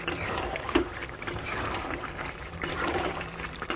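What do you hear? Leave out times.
Thick duck curry bubbling in a metal kadai while a ladle stirs it, scraping through the meat and knocking against the pan over and over.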